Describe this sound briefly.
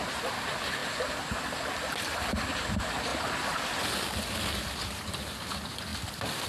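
Leaves and grass rustling as wild leaves are plucked by hand.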